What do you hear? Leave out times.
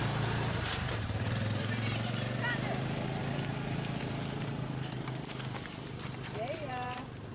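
Quad (ATV) engines, among them a Polaris sport quad, running steadily at low speed.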